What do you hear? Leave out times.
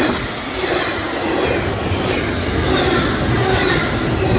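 Double-stack intermodal freight cars rolling past at speed: a steady rumble with an even, rhythmic clatter of wheels over the rail joints.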